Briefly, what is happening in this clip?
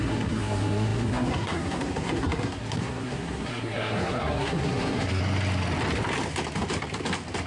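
Lifted mega truck's engine running and revving in several rises and falls as its giant tyres climb onto and roll over a jet ski hull, with scattered cracks and crunches of the hull breaking under the wheels.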